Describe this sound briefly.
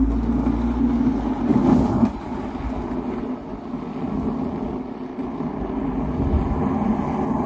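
Minivan engine running as the van backs out of a snowy driveway and pulls away.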